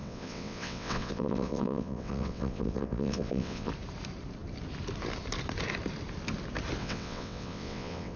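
Irregular clicks, knocks and rustling from hands working the hook and line free of a big lingcod lying in a landing net on a kayak, the loudest knocks about one and a half seconds in.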